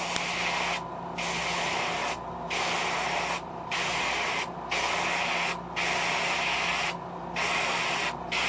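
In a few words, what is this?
airbrush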